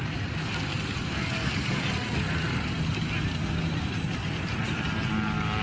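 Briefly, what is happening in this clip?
Ambient background track of a busy desert town: a steady rumble and hiss with indistinct voices mixed in.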